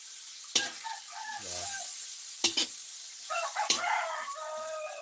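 A metal ladle clanks against a wok three times as greens are stirred over a steady sizzle. A rooster crows in one long call starting about three and a half seconds in.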